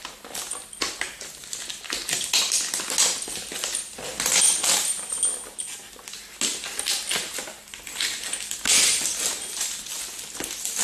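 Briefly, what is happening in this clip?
Hands opening and handling a trimmer's packaging.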